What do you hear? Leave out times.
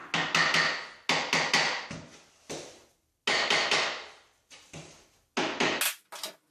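Hammer knocking on click-together laminate flooring planks to seat the joints, a long run of knocks in groups with short pauses.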